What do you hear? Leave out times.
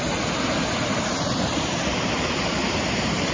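Mountain river rushing over small waterfalls: a steady, even rush of water.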